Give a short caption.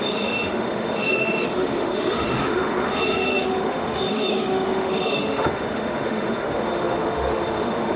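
Lift Hero CPD30 lithium-ion electric forklift at work.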